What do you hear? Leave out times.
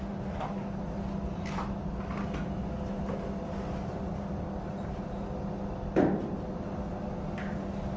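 Metal clunks against a corrugated steel shipping container wall as detectors and equipment are handled and set in place: a few sharp knocks.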